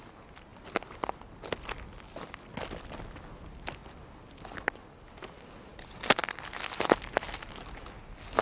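Irregular crunching footsteps on dry, gritty ground, with the loudest, heaviest steps a little past the middle.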